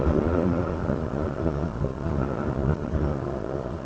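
Wind rumbling on the microphone of a moving motorbike, mixed with the low drone of its engine and the road in city traffic.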